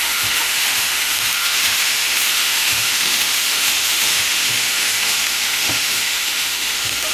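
Chicken, onions, bell peppers and diced tomatoes frying in a nonstick skillet: a steady sizzle, with soft knocks as a silicone spatula stirs the pan.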